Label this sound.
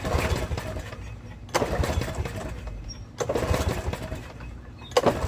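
lawn mower engine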